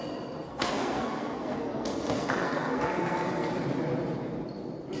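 Badminton rally in a large indoor hall: a few sharp racket hits on the shuttlecock, with players' and onlookers' voices echoing around the court.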